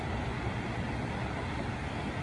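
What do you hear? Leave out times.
Road traffic moving through a wide intersection: a steady wash of tyre and engine noise.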